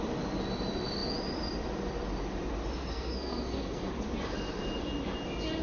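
Hong Kong Light Rail train pulling into the platform and braking to a stop: a steady low rumble of wheels on track, with a couple of faint gliding wheel squeals early on and a thin steady squeal in the last second and a half as it comes to rest.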